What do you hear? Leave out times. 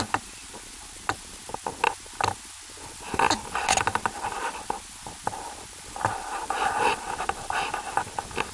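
Wind rushing over the microphone of a pole-mounted action camera on a tandem paraglider during launch and takeoff, with scattered clicks and knocks from the camera mount and harness.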